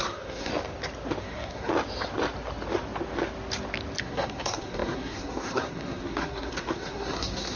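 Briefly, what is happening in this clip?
Close-up eating sounds of two people chewing and biting chicken legs, rice and cucumber slices: irregular sharp crunches and clicks, over a faint steady hum.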